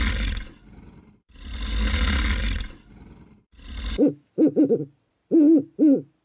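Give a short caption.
A string of different animal calls.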